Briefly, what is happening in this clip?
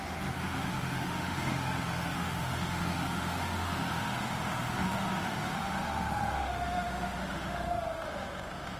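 Kubota L50-series tractor's turbocharged diesel engine running steadily under load as it pulls a disc implement through sandy soil.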